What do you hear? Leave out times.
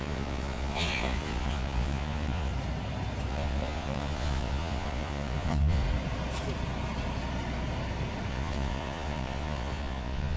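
Road and engine rumble of a passenger van heard from inside the cabin while it drives.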